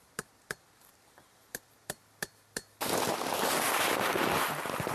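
Hammer blows nailing a sign to a tree trunk: three quick sharp knocks, a pause, then four more. About three seconds in they give way to loud, dense rustling and crunching.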